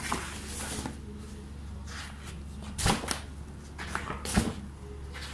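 Thick pages of a wallpaper sample book being turned and handled: a few short papery flaps and rustles, the strongest about two and a half seconds in and again about four seconds in.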